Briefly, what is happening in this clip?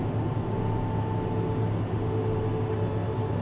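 New Holland tractor's diesel engine and front-mounted snowblower running steadily while throwing snow, heard from inside the cab.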